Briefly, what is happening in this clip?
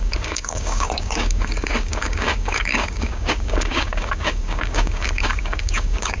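Close-miked chewing of strawberry crepe cake with whipped cream and a piece of macaron: soft crunches and many small irregular mouth clicks, over a steady low hum.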